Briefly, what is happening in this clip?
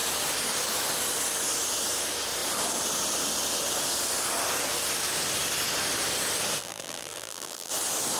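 Steady hissing spray of water rinsing a car's paintwork, washing off a freshly applied polymer spray sealant, with small swells in the spray as it moves over the panels.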